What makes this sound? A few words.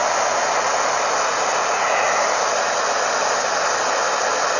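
hairdryer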